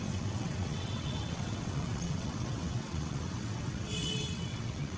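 Steady low rumble of background road traffic, with two brief high-pitched chirps, a faint one about a second in and a stronger one about four seconds in.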